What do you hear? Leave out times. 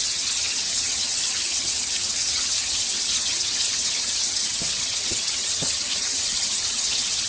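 Flour-dredged sardines shallow-frying in hot oil in a metal pan, giving a steady sizzle.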